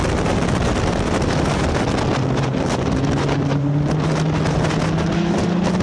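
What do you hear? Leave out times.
Caterham Seven race car's four-cylinder engine running hard, with heavy wind noise on the roll-bar microphone.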